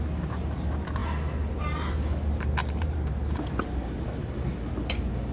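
Scattered light metal clicks and taps as bolts and small tools are handled on a CNG regulator housing, with a sharp click about four and a half seconds in, over a steady low hum.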